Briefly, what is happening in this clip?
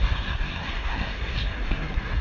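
Wind buffeting the microphone of a camera on a moving motorbike, a steady low rumble with the motorbike's engine running underneath.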